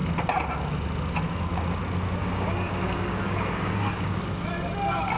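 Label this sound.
howitzer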